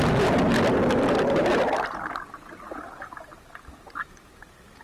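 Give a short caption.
Action camera plunging into a river pool.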